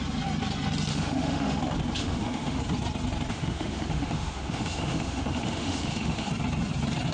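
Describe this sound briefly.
Engine of a remote-controlled tracked slope mower running steadily under load as it drives through and cuts tall dry weeds, its level rising and falling a little as it works.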